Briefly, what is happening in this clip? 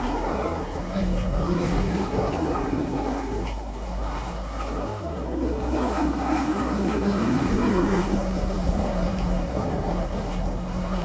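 Honda CB300R's single-cylinder engine running at a steady cruise, its note shifting a little as the throttle changes, over a constant low wind rumble on the rider's microphone.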